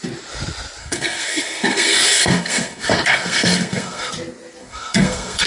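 Handling noises at a metal roadside mailbox: rustling and scraping as a small cardboard package is pulled out, with several sharp clanks and knocks from the mailbox and its door.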